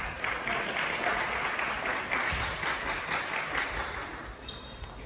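Spectators clapping at the end of a table tennis rally. The clapping starts at once and fades out about four and a half seconds in.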